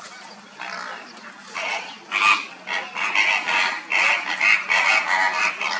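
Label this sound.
water bird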